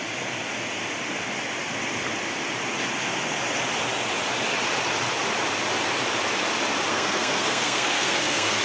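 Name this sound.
waterfall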